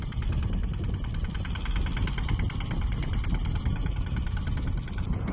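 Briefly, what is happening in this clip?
Mahindra Yuvraj 215 tractor's single-cylinder diesel engine running steadily.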